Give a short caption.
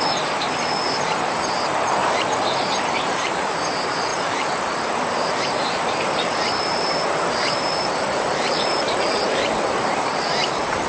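Outdoor ambience: a steady high-pitched insect trill and short bird chirps repeating throughout, over an even background hiss.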